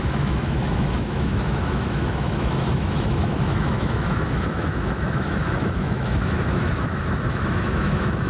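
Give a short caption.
Steady road noise inside a car's cabin at high speed on the highway: a loud, even rumble of tyres, wind and engine.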